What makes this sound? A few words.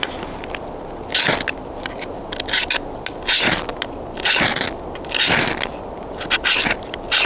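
ferro rod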